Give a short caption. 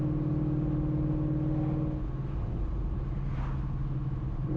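Ford Mustang GT's Coyote 5.0 V8 with long-tube headers, X-pipe and muffler delete (straight-piped, burble tune), heard from the cabin cruising steadily.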